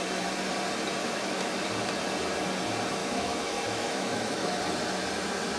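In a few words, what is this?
vacuum cleaner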